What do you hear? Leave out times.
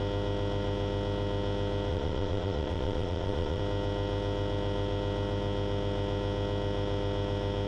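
Self-launching motorglider's engine and propeller running steadily under power, heard from inside the cockpit: a loud, unchanging hum with a fast even pulse.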